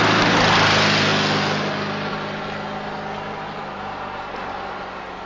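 Car engine running as a car speeds past, with a loud rush of noise at first that fades steadily as it moves away.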